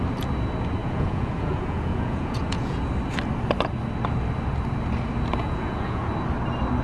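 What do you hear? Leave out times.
Steady rushing hum of a gas station pump dispensing fuel into a car's tank.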